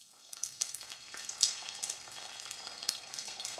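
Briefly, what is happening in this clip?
Dried, boiled pig ears deep-frying in very hot oil: a steady sizzle full of crackling pops as the skin puffs up into pork crackling.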